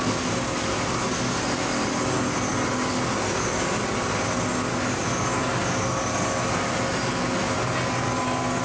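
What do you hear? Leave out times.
Steady mechanical hum with several held tones from a Toyoda FA450 III CNC horizontal machining center under power.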